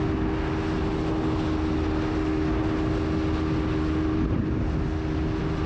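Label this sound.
outboard motor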